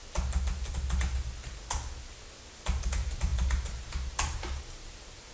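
Typing on a computer keyboard: scattered, irregular keystrokes with pauses between bursts. A low rumble comes and goes underneath twice.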